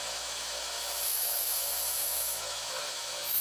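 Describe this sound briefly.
Belt-and-disc combination sander running, its narrow belt grinding the steel blade of a bowie knife.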